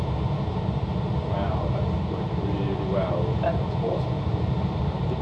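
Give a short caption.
Steady low rumble of a laboratory fume hood's extraction fan.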